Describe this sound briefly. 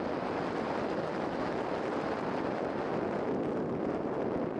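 Airflow rushing over the onboard camera's microphone on a large model glider in flight.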